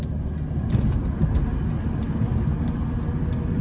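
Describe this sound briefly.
Road and engine noise inside a car cruising on a highway: a steady low rumble.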